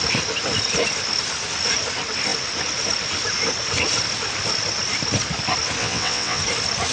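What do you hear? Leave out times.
Bhotiya dogs (Himalayan sheepdogs) play-fighting, with scattered short growls and scuffling that come in irregular bursts.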